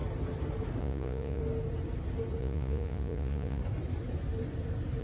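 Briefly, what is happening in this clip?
Bombardier Innovia APM 100 rubber-tyred people mover heard from inside the car as it runs along its concrete guideway: a steady low rumble with a faint whine held at one pitch.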